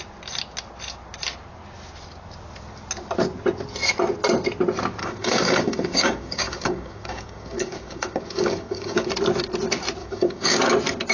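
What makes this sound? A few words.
ratchet wrench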